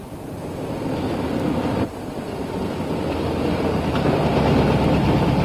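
A motor vehicle's engine running steadily: a low hum under a rushing noise. It fades up, then changes abruptly about one and a half seconds in.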